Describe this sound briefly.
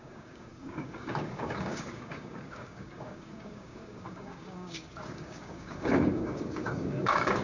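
Low chatter of spectators in a candlepin bowling alley.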